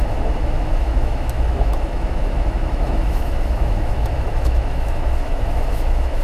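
Car driving on a snowy mountain road, heard from inside the cabin: a steady, deep engine and tyre rumble.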